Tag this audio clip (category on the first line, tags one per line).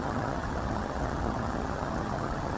Soundscapes > Nature
modified-soundscape
nature
phenological-recording
sound-installation
weather-data